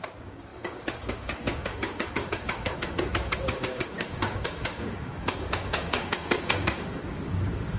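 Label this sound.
ratchet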